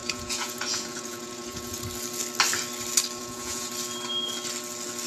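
Eating by hand in a plastic glove: chewing and glove crinkling with a few sharp clicks, over a steady electrical hum.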